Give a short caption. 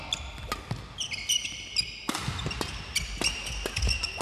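Badminton rally.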